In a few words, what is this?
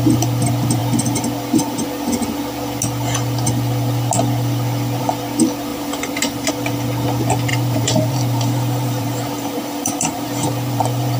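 computer mouse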